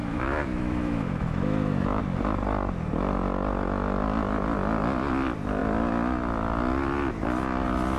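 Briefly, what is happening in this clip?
Motocross bike engine revving hard and falling off over and over as it is ridden around the track.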